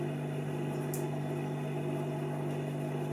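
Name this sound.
electrical hum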